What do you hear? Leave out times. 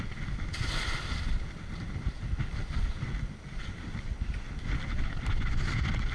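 Skis hissing and scraping over snow during a fast descent.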